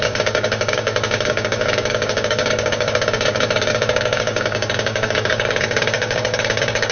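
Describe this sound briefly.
Outboard motor running out of the water on garden-hose flushing water, its propeller spinning in a guard ring and its exhaust spraying water from the hub.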